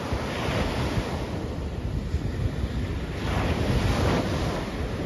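Ocean surf breaking and washing up the beach, with wind buffeting the microphone. The wash swells about half a second in, then louder a little past the middle as a wave surges in.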